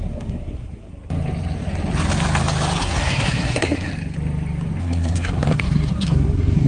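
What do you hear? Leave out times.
A car tyre rolling slowly over objects and crushing them, in three separate crunches: waffle ice-cream cones, plastic drinking straws cracking, and dry spiral pasta, the last being the loudest. A car engine hums at low speed underneath.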